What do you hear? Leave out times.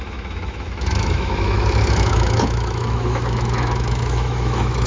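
Heavy diesel engines of a backhoe loader and a tractor running, revving up in several surges and dropping back to idle.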